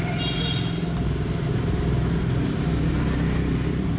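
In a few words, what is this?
monkey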